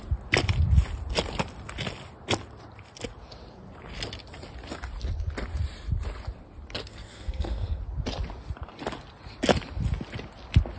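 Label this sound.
footsteps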